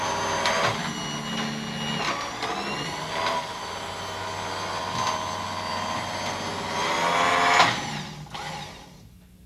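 Escalera electric stair-climbing hand truck's motor whining as its lifting cams walk it down a staircase under a heavy load, the pitch rising and falling with each step and short knocks as the wheels are set down. It is loudest about seven and a half seconds in, then dies away and stops.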